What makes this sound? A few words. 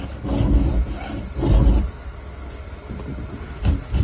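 file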